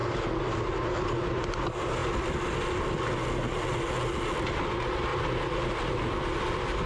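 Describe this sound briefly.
Steady rush of wind and tyre noise from a road bike at racing speed, heard through a bike-mounted GoPro, with a few faint clicks.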